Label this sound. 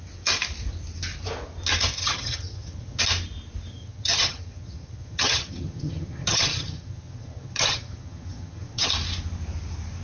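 garden tool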